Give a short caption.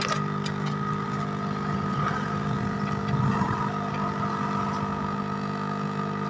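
Hot air rework gun's blower running steadily, a humming, whining tone, as it heats a phone board's charging jack for desoldering.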